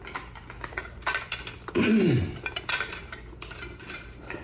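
Handling noise as an Arai Corsair X full-face motorcycle helmet is picked up and pulled on over the head: scattered light clicks, knocks and rustles. About two seconds in there is a short grunt that falls in pitch.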